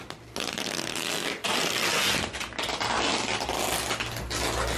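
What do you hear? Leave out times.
Silver duct tape being pulled off the roll in several long ripping stretches with short breaks between them as it is wound around a person's body.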